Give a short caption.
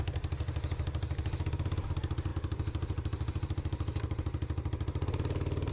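A small motor scooter's engine running as it pulls away and is ridden along a road, with a steady, rapid firing pulse.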